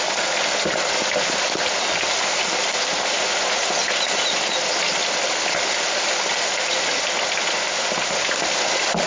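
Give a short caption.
Pieces of pike deep-frying in hot oil in an electric deep fryer basket: a steady bubbling sizzle with fine crackles.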